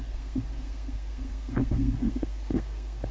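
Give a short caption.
Steady low electrical hum on the microphone.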